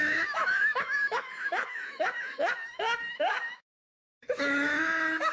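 High-pitched snickering laughter in short rising bursts, about two to three a second. It breaks off for about half a second past the middle, then starts again.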